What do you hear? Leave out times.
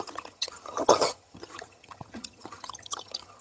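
A person eating oyster noodle soup.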